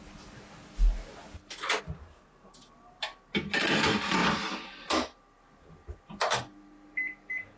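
A metal baking tray slid onto the oven rack with a clatter, the oven door shut with a sharp clack, then short high beeps from the oven's control panel, about three near the end, as the oven is set.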